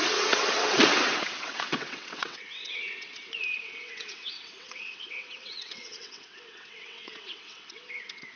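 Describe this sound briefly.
Leafy brush rustling and scraping against an inflatable kayak.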